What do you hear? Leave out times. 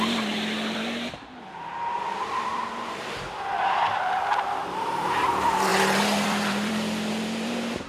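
Ford Focus RS's turbocharged five-cylinder engine accelerating hard past the roadside several times. Its note climbs, drops sharply at each gear change and climbs again.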